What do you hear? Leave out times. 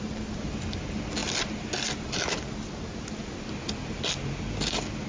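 Plastic palette knife scraping and smearing thick paint on a hard surface, folding yellow and dark blue together into green.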